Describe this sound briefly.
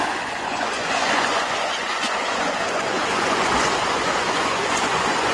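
Steady rush of flowing river water, churned and splashed by a baby elephant wading across the current.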